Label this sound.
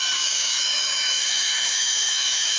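angle grinder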